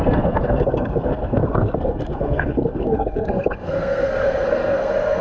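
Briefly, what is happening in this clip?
Scuba diver breathing through a regulator underwater: a short hissing inhale with a steady whistling tone.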